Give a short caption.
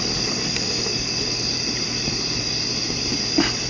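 Steady night-time insect chorus, a continuous high-pitched trill, with a low steady hum underneath and a couple of faint clicks.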